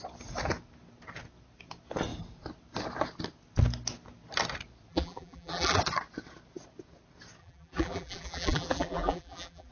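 Cardboard mailer box being opened and handled by hand: irregular scrapes, crinkles and rustles of the flaps, with a sharp knock about three and a half seconds in.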